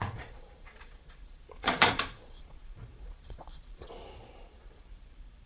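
Handling noise on a tabletop: a kitchen scale and a small FPV camera being moved and picked up, a few knocks and clicks with the loudest clatter about one and a half seconds in, and a soft rustle near the end.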